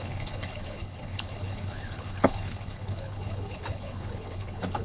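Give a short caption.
Duck curry sizzling and bubbling in a steel pan while a wooden spatula stirs it, scraping and knocking against the pan now and then.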